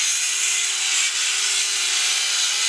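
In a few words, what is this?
circular saw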